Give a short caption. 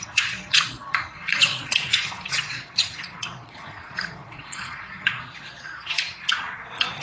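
Eating sounds: irregular wet clicks and smacks as grilled fish is picked apart by hand and chewed, over a faint low hum.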